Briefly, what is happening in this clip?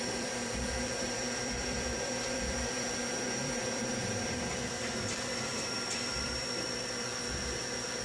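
Compaq Portable computer starting up.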